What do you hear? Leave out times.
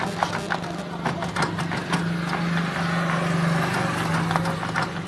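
Small clicks and taps of hands working the choke knob and key switch on a gasoline generator's control panel.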